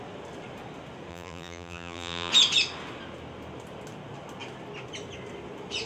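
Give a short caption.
Rose-ringed parakeets calling.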